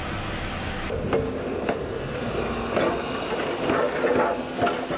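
Inside a steam locomotive's cab: a steady low rumble, then steam hissing from about a second in, with irregular metallic clanks and knocks.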